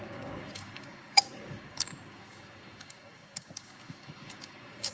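Manual caulking gun applying sealant, its trigger and plunger rod giving a few sharp, scattered clicks, the loudest about one and a half seconds in.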